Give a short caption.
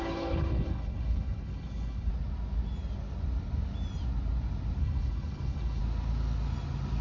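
Air horn of an approaching FEC diesel freight locomotive, a multi-note chord.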